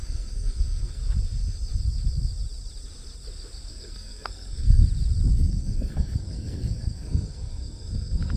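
Steady high-pitched chirring of insects from the surrounding fields, with an uneven low rumble against the microphone that swells about five seconds in.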